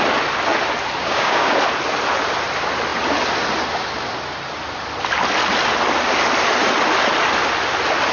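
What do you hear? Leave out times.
Ocean surf: waves breaking and washing up a sandy beach.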